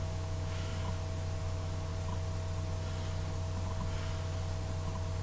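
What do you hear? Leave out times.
Steady low electrical hum with an even hiss and a couple of faint steady tones above it: room tone with no distinct event.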